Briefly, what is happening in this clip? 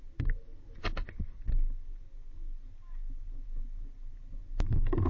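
Rumble and handling noise on a hand-held action camera.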